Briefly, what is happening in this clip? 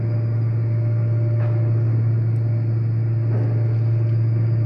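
A 1969 passenger lift in motion, with a steady low electrical hum and a thin higher whine.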